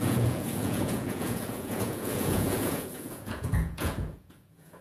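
Plastic shopping bags rustling as groceries are handled for about three seconds, then a single heavy thud near the end as a self-closing front door shuts.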